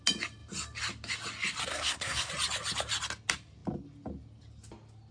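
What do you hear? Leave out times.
Hands rubbing and scrubbing food over a bowl.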